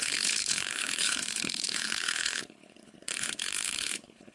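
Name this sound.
engraving graver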